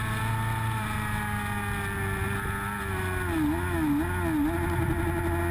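Onboard sound of a racing motorcycle at speed: the engine runs steadily at high revs under a rush of wind noise. About halfway through, its pitch dips and recovers three times in quick succession, then holds steady as the bike leans into the turn.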